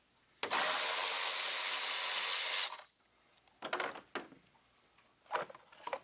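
Cordless drill/driver running steadily for about two seconds, backing out a fastener to free the car's air box, followed by a few short knocks and clicks of plastic parts being handled.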